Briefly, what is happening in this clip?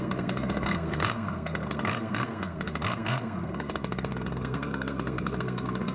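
Small two-stroke engine of a 1/5-scale HSP RC truck running steadily.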